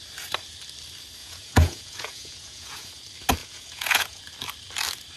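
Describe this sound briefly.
An axe chopping into a dead tree stump.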